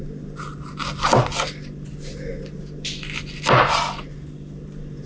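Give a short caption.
Kitchen knife slicing strawberries on a cutting board.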